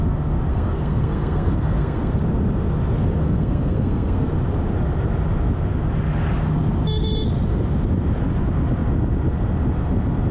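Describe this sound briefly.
Steady road noise of a car driving on a highway: an even, low rumble of tyres and engine that does not change.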